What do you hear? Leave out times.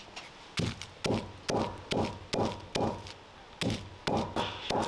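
Dried red chillies crushed on a flat stone grinding slab with a heavy cylindrical stone roller.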